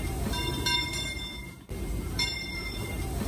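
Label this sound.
locomotive bell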